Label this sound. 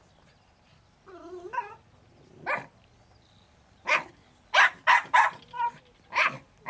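dog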